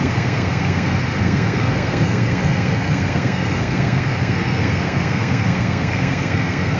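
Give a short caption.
Steady road and engine noise of a car driving at highway speed, heard from inside the cabin.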